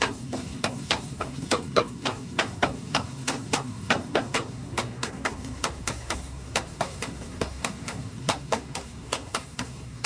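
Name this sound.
takoyaki pan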